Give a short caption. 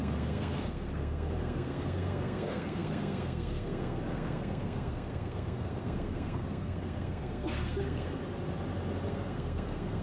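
Bus interior on the move: the engine's steady drone under a constant rattling of loose interior parts.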